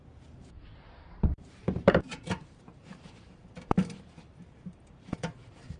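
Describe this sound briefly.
Small metal parts and tools clinking and knocking on a work surface in irregular taps and clicks.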